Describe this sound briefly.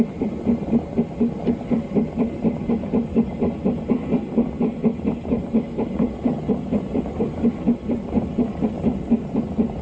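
Narrow-gauge steam locomotive 'Tom Rolt' working along the line: a steady hiss of steam.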